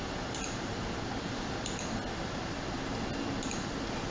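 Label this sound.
computer mouse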